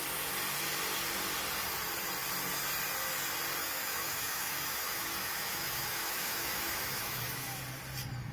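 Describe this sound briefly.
Corded electric drill running steadily under load, its water-wetted bit grinding a valve hole through the wall of a thick glass jar. The water keeps the glass from heating up and cracking.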